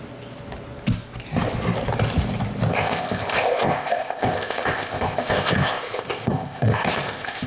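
Cardboard packaging and a plastic bag being handled by hand. There is a sharp knock about a second in, then a busy run of clicks, scrapes and crinkling as a boxed temperature controller is taken out.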